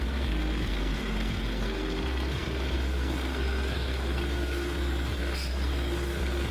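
Belt grinder running steadily while a forged 1045 steel axe head is pressed against the abrasive belt over its contact wheel and ground.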